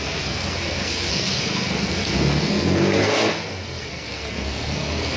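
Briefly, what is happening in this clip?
Steady rain on a wet street.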